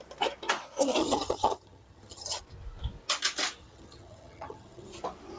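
Plastic body of an Epson L120 inkjet printer being handled and turned around on a workbench: a run of knocks, clicks and scrapes in the first two seconds, more around the middle with a dull thump, then a few scattered clicks.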